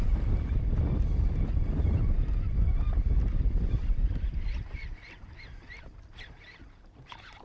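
Wind buffeting the microphone, a loud low rumble, that dies down about four and a half seconds in.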